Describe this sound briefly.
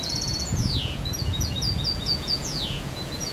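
A caged mixto, a finch × canary hybrid, singing in phrases of rapid repeated trills and quick falling sweeps with short pauses between them, over steady low background noise.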